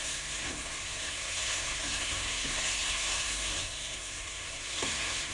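Sliced beef sizzling as it fries in a frying pan, stirred around the pan.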